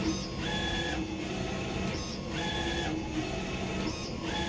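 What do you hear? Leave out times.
UV flatbed inkjet printer printing.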